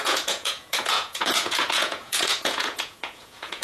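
Empty thin plastic water bottle crackling and crinkling in quick, irregular bursts as it is handled and pushed into a sock.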